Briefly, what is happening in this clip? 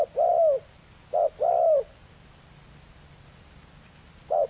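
Spotted doves cooing.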